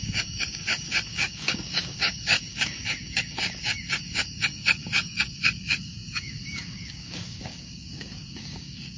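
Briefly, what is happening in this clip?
Insects droning steadily with several high, even tones.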